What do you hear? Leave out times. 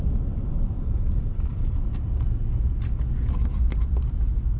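Low, steady rumble of a vehicle driving down the road, with a few faint clicks.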